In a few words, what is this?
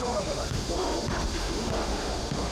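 ball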